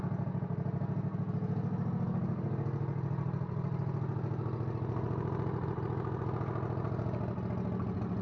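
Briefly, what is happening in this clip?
670cc go-kart engine running under way.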